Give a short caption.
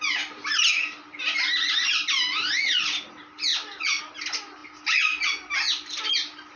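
A mixed flock of sun conures and ring-necked parakeets squawking and chattering: many shrill, overlapping calls with only brief pauses.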